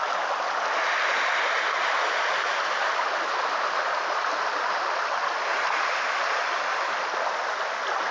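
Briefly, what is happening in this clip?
Shallow creek water running over rocks and gravel.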